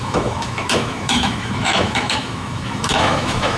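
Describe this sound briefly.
Light, irregular metallic clicks and taps of a long hex-socket extension turned by hand, threading a bolt inside a suspension fork leg finger tight.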